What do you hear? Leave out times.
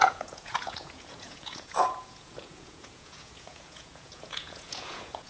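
Siberian husky chewing raw chicken, bones crunching between its teeth in quick, irregular bites.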